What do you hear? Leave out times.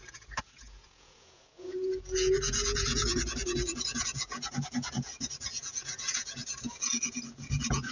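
Wooden knife handle being rubbed down by hand.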